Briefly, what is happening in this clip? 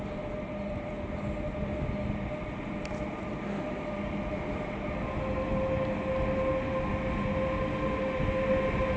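DB class 152 electric locomotive hauling a freight train as it approaches, growing steadily louder: a steady whine from its electric traction drive over the rumble of the wagons.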